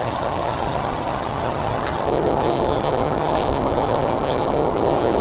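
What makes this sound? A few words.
insect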